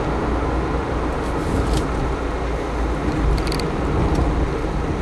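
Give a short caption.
A car driving along a town street: steady engine and road noise, with a few faint ticks.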